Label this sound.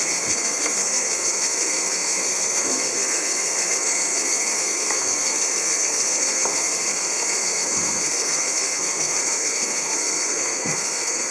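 hiss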